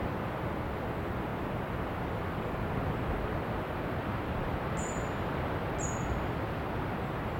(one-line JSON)
{"title": "Valdivia, Chili - LCQA AMB PUNTA CURIÑANCO EL OLIVILLO MORNING BIRDS OCEAN BREEZE MS MKH MATRICED", "date": "2022-08-24 11:00:00", "description": "This is a recording of a forest 'El Olivillo' in the Área costera protegida Punta Curiñanco. I used Sennheiser MS microphones (MKH8050 MKH30) and a Sound Devices 633.", "latitude": "-39.71", "longitude": "-73.40", "altitude": "112", "timezone": "America/Santiago"}